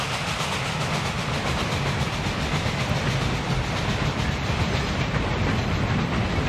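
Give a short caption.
2-8-0 steam locomotive No. 734 working steam with a fast, steady exhaust beat, and its train of freight cars rolling along the track.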